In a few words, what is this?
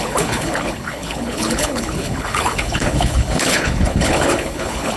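water sloshing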